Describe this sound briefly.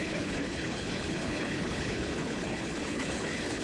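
Coal hopper cars of a CSX freight train rolling steadily through a level crossing: a constant rumble of steel wheels on rail with clickety-clack over the joints.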